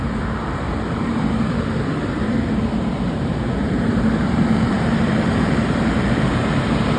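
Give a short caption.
Fire truck's diesel engine running steadily, a constant droning hum with little change in level.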